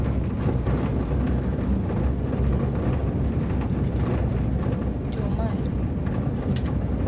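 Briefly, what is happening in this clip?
Steady low rumble of a minibus on the move, engine and road noise heard from inside the cabin.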